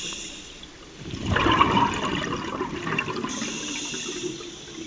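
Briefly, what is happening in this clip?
Scuba diver breathing through a regulator underwater.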